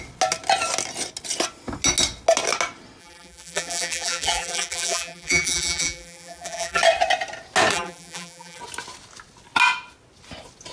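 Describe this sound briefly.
Irregular clinks, knocks and scrapes of an opened tin can against a ceramic slow-cooker crock as thick condensed cream of chicken soup is emptied out and spread over the vegetables.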